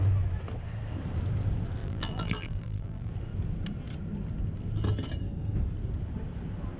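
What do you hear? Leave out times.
Wind rumble on the microphone and road noise from a bicycle ridden along a sidewalk.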